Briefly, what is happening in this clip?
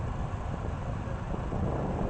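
Wind rushing over the microphone of a moving motorcycle, with engine and road noise underneath, steady throughout.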